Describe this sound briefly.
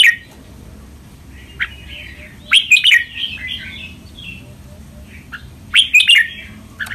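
Caged red-whiskered bulbul singing.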